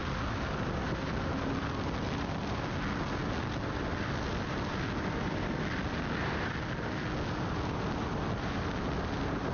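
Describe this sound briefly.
Kawasaki Ninja ZX-10R inline-four engine running under way, buried in heavy wind rush on the microphone.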